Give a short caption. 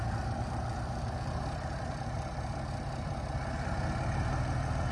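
Heavy truck engine running steadily.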